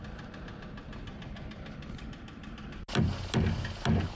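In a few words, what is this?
engine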